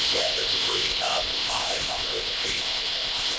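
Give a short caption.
Brisbane ATIS broadcast on 125.5 MHz coming through a handheld scanner's small speaker: a voice reading the airport information, its words indistinct under loud, steady static hiss.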